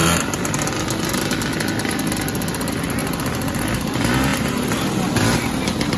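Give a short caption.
A procession of classic two-stroke scooters, Vespas and Lambrettas, riding past one after another, their small engines revving up and dying away in overlapping glides as each pulls off.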